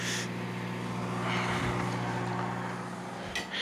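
Microwave oven running with a steady hum, under a faint sizzle from meat frying in a pan. A couple of knife strikes on a cutting board, at the start and near the end, come from an onion being diced.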